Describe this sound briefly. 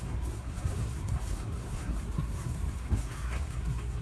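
Class 35 Hymek diesel-hydraulic locomotive's Maybach V16 diesel engine running under load as the locomotive banks a train from the rear, heard from inside its cab: a steady, deep rumble under a constant hiss of running noise.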